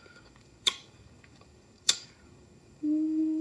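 A woman eating, with three sharp clicks about a second apart, then a short hummed "mm" of enjoyment near the end.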